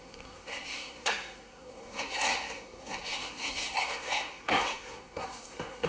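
Kitchen knife knocking and scraping on a plastic cutting board while trimming a raw sea bass fillet: a string of irregular clicks, the sharpest about a second in and the loudest about four and a half seconds in.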